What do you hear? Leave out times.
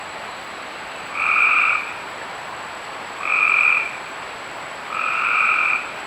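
Frogs calling at a creek.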